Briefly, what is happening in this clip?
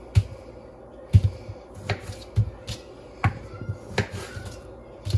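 Kitchen knife cutting paste tomatoes on a thin plastic cutting mat, the blade knocking down onto the counter beneath.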